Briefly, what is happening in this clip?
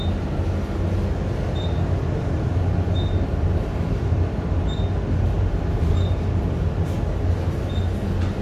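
Otis traction elevator.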